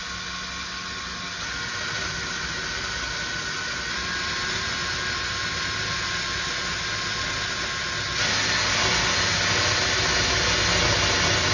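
Cordless drill boring a twist bit through a wooden board: a steady motor whine that gets louder about eight and a half seconds in and stops suddenly near the end.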